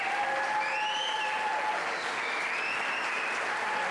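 Wedding guests applauding steadily for a couple just pronounced married, with a few voices calling out over the clapping.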